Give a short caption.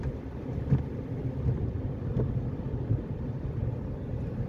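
Automatic car wash heard from inside the car's cabin: cloth strips sweeping and slapping over the body and water spraying on the glass. It makes a steady low rumble and wash of noise.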